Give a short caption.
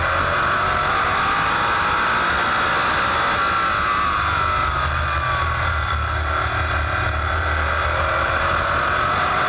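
Big-block Chevrolet V8 of a supermodified race car, heard onboard at racing speed, loud and continuous. Its pitch drops and climbs again over and over as the car lifts for the turns and accelerates down the straights.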